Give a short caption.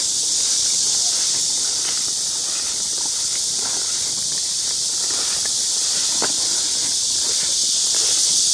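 Steady high hiss of summer insects.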